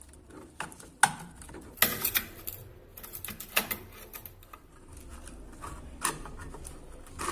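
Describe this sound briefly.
Rusty sheet-metal frame of an old glass-paned oil lamp being pried and bent apart with a flat screwdriver and pliers: irregular sharp metal clicks, taps and short scrapes.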